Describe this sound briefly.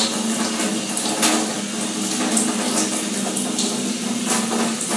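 Water running steadily from a faucet into a stainless steel sink and down the drain, with scattered clicks.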